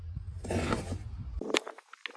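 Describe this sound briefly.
Chef's knife cutting an onion on a plastic cutting board: a few crunching slices through the onion.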